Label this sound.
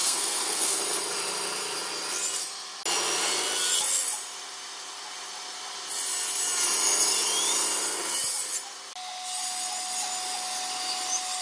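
power tools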